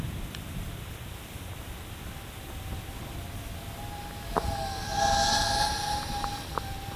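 Steady low wind rumble on the microphone, with the faint high whine of a small brushless racing quadcopter's motors and tri-blade props rising in from about halfway, strongest a couple of seconds before the end, then fading.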